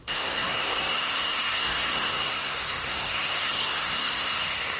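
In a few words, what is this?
angle grinder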